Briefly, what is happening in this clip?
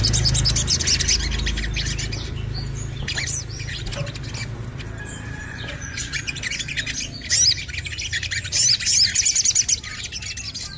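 Male olive-backed sunbird singing: fast, high trilling runs of notes in bursts with short breaks.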